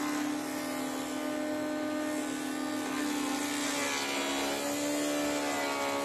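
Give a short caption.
Wood planing machine running with a steady, strong hum while its cutter throws out a stream of shavings.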